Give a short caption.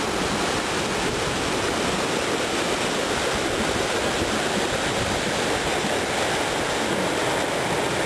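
Steady rush of a tall waterfall, water falling 50 to 75 feet onto rock and pool.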